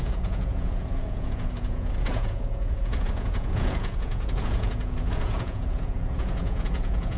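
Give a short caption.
Volvo B7TL double-decker bus on the move, heard from the cab: its six-cylinder diesel engine and drivetrain running loud, with the pitch shifting as it changes gear and the cab rattling.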